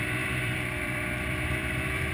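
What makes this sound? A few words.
snowmobile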